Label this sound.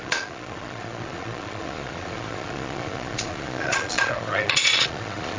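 hammer on anvil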